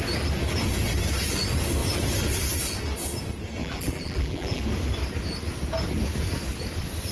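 Coal train's open-top coal cars rolling past close by: a steady low rumble of wheels on rail, with faint short high wheel squeaks now and then. The rumble eases a little partway through.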